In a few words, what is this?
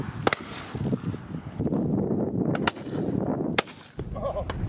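shotgun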